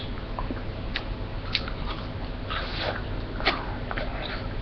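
Ice lolly being bitten and chewed: a string of short, irregular crunches and mouth clicks.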